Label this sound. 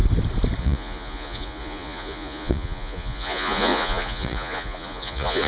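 kayak paddle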